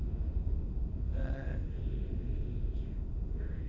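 Low, steady rumble of a nuclear test explosion's blast, like continuous thunder.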